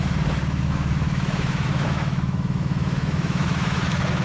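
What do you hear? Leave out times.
Small sea waves washing onto a sandy beach.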